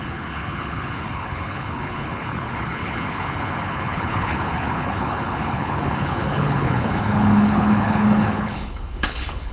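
Distant road traffic: a steady hiss that grows slowly louder, with a vehicle's hum swelling near the end. Then a few short knocks.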